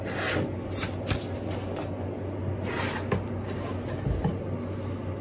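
A wooden slice, a log round with bark edge, scraping across a wooden desk top in a few short slides, with light knocks as it is handled and lifted.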